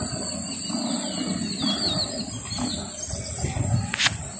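Milk squirting into a plastic can as a cow is milked by hand, soft thuds about twice a second. Birds chirp briefly about one and a half seconds in over a steady high insect buzz, and a sharp click sounds near the end.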